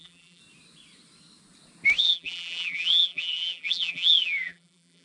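A person whistling a short phrase of about half a dozen rising and falling notes, imitating the whistled call of an unidentified rainforest bird. The phrase starts about one and a half seconds in and lasts about three seconds, and fainter, thinner high whistles come before it.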